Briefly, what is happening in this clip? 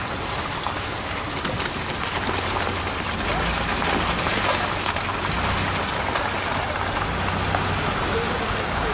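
Steady patter of light rain and dripping water outdoors.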